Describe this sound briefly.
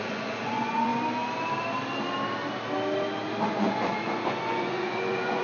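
Running sound inside a JR Kyushu 305 series EMU motor car, with a Toshiba inverter and permanent-magnet synchronous traction motors. The motor whine is a set of tones rising steadily in pitch as the train gathers speed.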